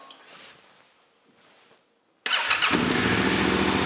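Yamaha Ténéré 700's 689 cc parallel-twin engine started on the electric starter. About two and a half seconds in it cranks briefly, catches within about half a second and settles into a steady idle. This is its first start after a remapped ECU and an open rally air filter were fitted.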